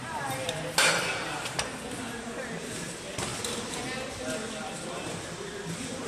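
Gym weights clanking: one sharp metallic clank about a second in, followed by a few lighter clinks.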